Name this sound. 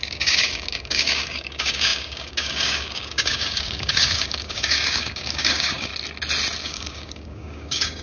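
footsteps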